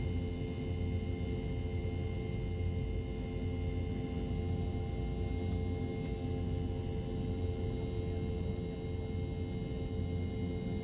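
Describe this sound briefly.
Boeing 717's Rolls-Royce BR715 turbofans running at steady takeoff thrust, heard from inside the cabin during the takeoff roll. A steady high whine sits over a heavy low rumble.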